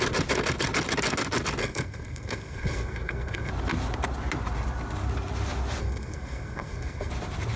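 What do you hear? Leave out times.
Light clicks and metal clinks of hand tools, a 10 mm socket on an extension and a Phillips screwdriver, working the screws and bolts of a scooter's rear body panels.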